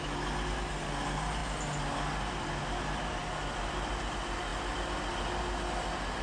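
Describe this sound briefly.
TransPennine Express Class 185 diesel multiple unit approaching and passing close by, its Cummins diesel engines running with a steady drone.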